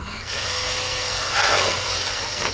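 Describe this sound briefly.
A small handheld power tool whirring against a shaken plastic soda bottle.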